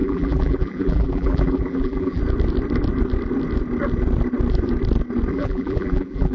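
Steady rumble of wind buffeting a handlebar-mounted camera's microphone on a moving bicycle, mixed with the tyres rolling on the asphalt path.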